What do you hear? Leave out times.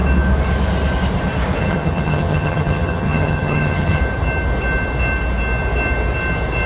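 Freight train of autorack cars rolling past steadily, its wheels rumbling on the rails, with a steady high ringing tone above the rumble.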